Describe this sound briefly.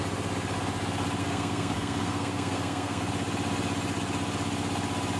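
Band sawmill's power unit running steadily, an even mechanical hum with no change in speed or load.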